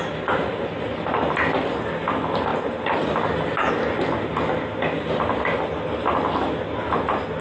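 Wooden spoon stirring chickpea gravy in a clay pot, knocking and scraping against the clay in irregular clicks, roughly one or two a second.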